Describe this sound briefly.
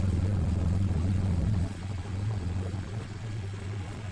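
Indian V-twin touring motorcycle running at road speed.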